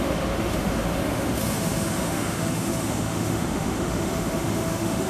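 CGR-155 compact drill rig running steadily under engine power, with a high hiss that grows louder about one and a half seconds in.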